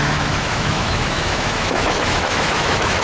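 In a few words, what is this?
rain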